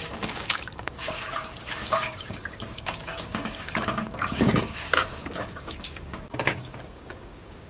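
Water splashing and dripping in irregular spurts as washed raw chicken and unlaid egg yolks are lifted from a basin of water into a plastic colander to drain.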